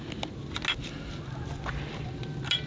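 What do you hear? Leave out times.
Hands pressing and patting raw ground meat into a flexible ring mould on a metal tray to shape burger patties.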